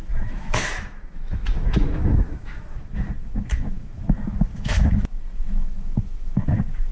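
Paintball markers firing in sharp pops, with two loud ones about half a second in and about four and a half seconds in and fainter ones between, over footsteps and gear rattling close to the microphone.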